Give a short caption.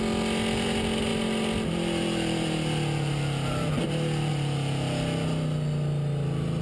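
Race car V8 heard from inside the cabin of a Chevrolet Monza, running hard at speed.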